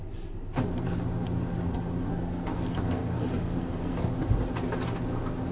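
A small motor starts up about half a second in and runs with a steady hum, with scattered clicks over it.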